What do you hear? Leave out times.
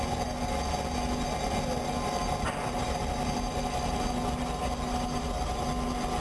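Amada HFA 400 CNC horizontal band saw running, its band blade cutting a workpiece clamped in the vise.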